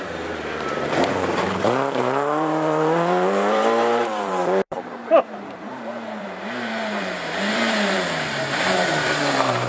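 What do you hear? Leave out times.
Rally cars passing one at a time on a gravel stage, among them a Peugeot 205 and a Peugeot 106: their engines rev up and drop back again and again as they take the corner and accelerate away.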